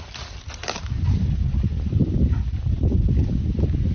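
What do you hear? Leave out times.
Crackling and rustling of leafy stems being handled and snapped, a string of sharp clicks.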